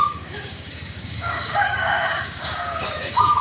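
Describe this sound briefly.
Caged zebra doves (perkutut) cooing.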